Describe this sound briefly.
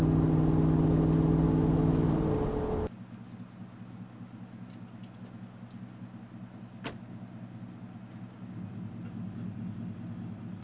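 Ford F-150's 5.0 V8, resonator deleted and running through a MagnaFlow muffler, heard from inside the cab under hard acceleration: the engine note climbs in pitch and drops back at each of three upshifts.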